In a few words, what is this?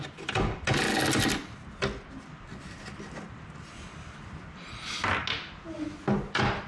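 power tool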